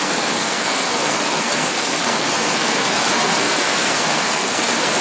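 Heavy rain pouring down steadily: a dense, even hiss.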